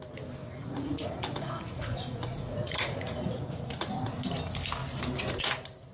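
Scattered clicks and light metallic clinks of an electric fan motor being taken apart by hand, the end housing coming off the stator and a screwdriver touching the metal parts. One sharper knock about five and a half seconds in.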